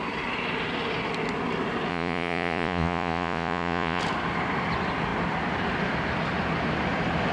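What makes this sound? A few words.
diesel locomotive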